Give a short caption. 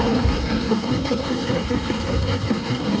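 Electric cassava chip slicing machine with a 180-watt motor running steadily, its rotating blade cutting cassava fed down the stainless feed tubes.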